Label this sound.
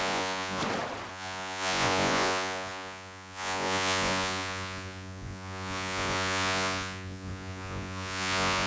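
waves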